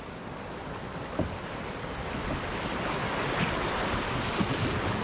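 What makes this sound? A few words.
river rapids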